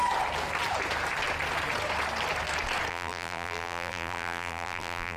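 Audience applauding: many hands clapping, easing off near the end.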